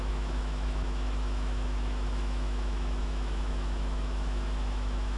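Loud, steady hiss over a low hum with a few constant tones. There are no distinct events such as a bat hitting the ball.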